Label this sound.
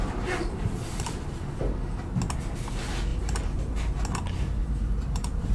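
computer mouse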